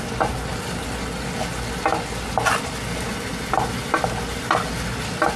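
A spoon scraping and knocking against a stainless steel pot as cooked rice is scooped out, about ten sharp, irregular clinks. Under them, a faint steady sizzle from ground beef and tomatoes cooking in a skillet.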